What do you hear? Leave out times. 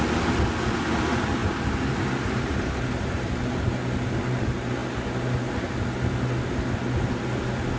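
1990s Galaxy box fan running, its metal-frame motor driving the blade and pushing a steady, loud rush of air over a low motor hum.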